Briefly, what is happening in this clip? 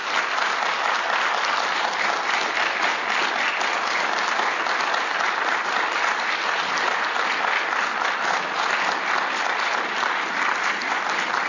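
Audience applauding.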